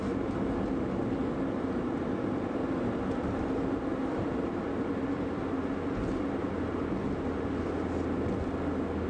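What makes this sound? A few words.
rumble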